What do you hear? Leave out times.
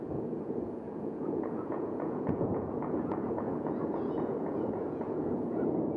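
Fireworks barrage: aerial shells bursting one over another in a continuous rumble.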